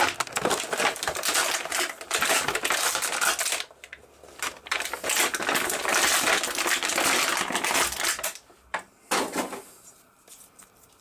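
Plastic packaging crinkling and crackling as toy accessories are unwrapped, in two long stretches with a short break between, then a couple of brief rustles before it goes quieter.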